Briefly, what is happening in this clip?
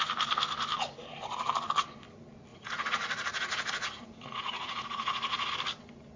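Manual toothbrush scrubbing back and forth across teeth in a foam-filled mouth.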